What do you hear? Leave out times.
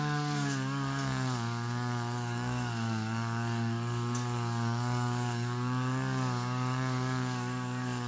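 Backpack brush cutter's small engine running at high revs while cutting dense grass and weeds.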